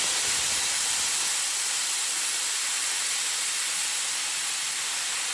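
Bestarc BTC500DP plasma cutter torch cutting through a flat aluminum bar: the arc and cutting air make a steady hiss.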